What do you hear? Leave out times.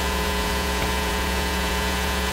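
Steady low electrical hum with faint hiss, unchanging throughout: mains hum from the sound system with no other event.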